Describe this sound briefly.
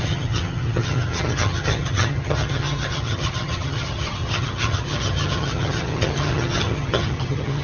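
A metal spatula scrapes across a large, shallow steel pan in quick, repeated rasping strokes, pushing leftover bits of fried noodles across the cooking surface. A steady low hum runs underneath.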